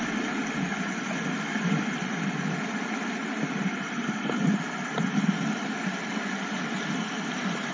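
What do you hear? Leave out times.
Whitewater rapids rushing around a kayak as it runs a rocky river, heard close up from a camera on the boat, with paddle splashes.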